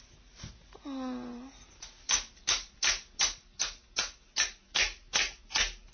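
Toy hammer knocking repeatedly on a plastic pound-a-peg toy, a steady run of sharp knocks about three a second starting about two seconds in. A short hum from a voice comes shortly before the knocking.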